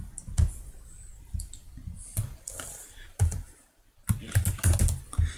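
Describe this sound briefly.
Typing on a computer keyboard: a few scattered keystrokes.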